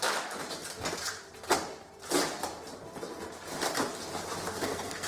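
Packing tape and cardboard being torn off a long wrapped parcel: a run of short ripping and rustling sounds, about one every half second.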